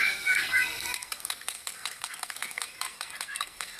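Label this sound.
clapping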